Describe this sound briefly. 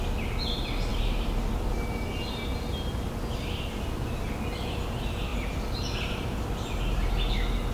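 Chicken shorba bubbling at a boil in a wok: a dense run of small irregular pops and blips, over a faint steady hum.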